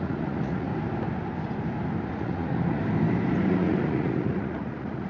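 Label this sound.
traffic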